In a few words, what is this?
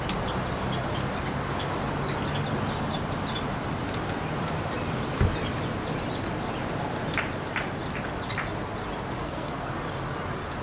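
bird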